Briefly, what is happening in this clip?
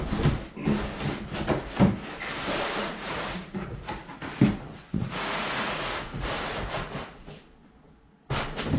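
Cardboard scraping and rubbing as one cardboard box is slid down over another that fits it snugly, with a couple of knocks along the way.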